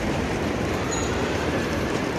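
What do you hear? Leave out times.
Luggage trolley wheels rolling over a tiled floor: a steady rolling rumble against the constant hubbub of a large hall.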